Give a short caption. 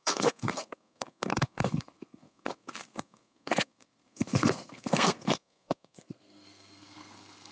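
Gorenje WA 50050 front-loading washing machine's drum tumbling wet laundry.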